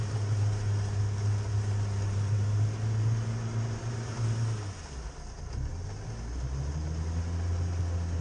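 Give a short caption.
Chevrolet Niva's four-cylinder engine running under load at steady revs as the car works in a deep, icy puddle.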